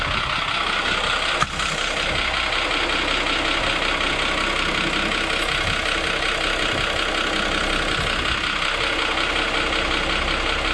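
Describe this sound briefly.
Isuzu FSR truck's diesel engine idling steadily, heard close with the cab tilted forward. It is running in neutral so the automatic transmission pumps its fluid round and the dipstick reads a true level.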